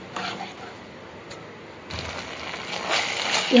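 Spatula stirring thick gravy, just thickened with cornflour slurry, in a nonstick kadhai: soft scraping, faint at first and louder from about two seconds in.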